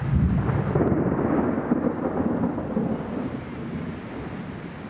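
Rolling thunder from a developing storm: a deep rumble, loudest in the first few seconds, that fades toward the end.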